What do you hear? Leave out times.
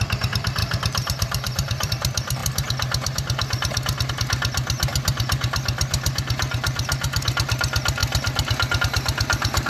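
The single-cylinder diesel engine of a two-wheel hand tractor chugging steadily under load as it pulls a plough through wet rice-field soil.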